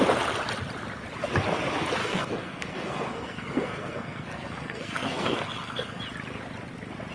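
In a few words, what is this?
waves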